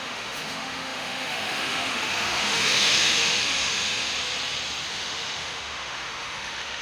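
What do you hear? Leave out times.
Road traffic: steady tyre and engine noise.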